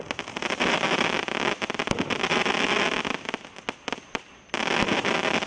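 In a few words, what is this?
fireworks cake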